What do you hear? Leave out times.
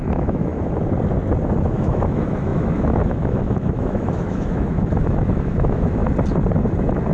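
Steady wind buffeting the microphone of a phone carried on a moving electric bicycle, a dense low rumble with no engine sound.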